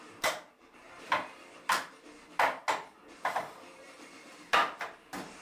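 Wing Chun wooden dummy (mook jong) struck by hands and forearms on its wooden arms: a string of sharp wooden clacks at an irregular pace, some coming in quick pairs.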